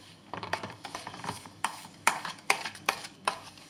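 A spoon stirring and scraping half-frozen, thickening ice cream mix in a plastic container. It gives a soft scraping, then sharp clicks of the spoon against the container, about every 0.4 s in the second half.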